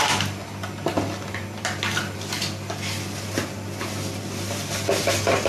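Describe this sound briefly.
Liquid whipping cream being poured from its carton into the plastic bowl of a food processor.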